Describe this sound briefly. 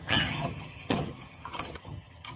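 Small 1917 Bing live-steam toy engine being turned over by hand, giving short irregular puffs and knocks.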